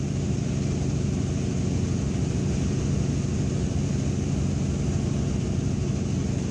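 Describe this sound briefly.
Antonov An-2's nine-cylinder radial engine and propeller running steadily in flight, a constant loud low drone with no change in pitch.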